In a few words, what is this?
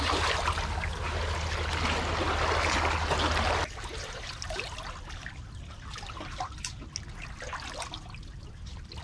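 water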